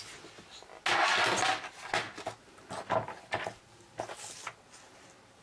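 A plastic paper trimmer and a sheet of card handled on a wooden tabletop: a scraping slide about a second in, a sharp knock just after two seconds, then lighter taps and rubs as the card is lined up against the trimmer's ruler.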